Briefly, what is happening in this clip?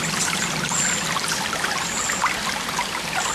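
Shallow woodland stream running over a moss-covered rocky bed, with small splashes and trickles.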